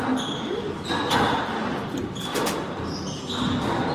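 Squash rally: the ball cracking off rackets and the court walls, with three sharp hits in the first three seconds and short squeaks of court shoes on the hardwood floor between them.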